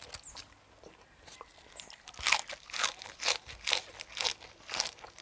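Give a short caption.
Crunchy biting and chewing of raw vegetables and seafood.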